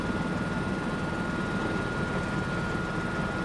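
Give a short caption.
Tour helicopter's rotor and turbine engine running steadily, with a constant high whine over the rotor noise, heard from inside the cabin as it descends and settles onto a helipad.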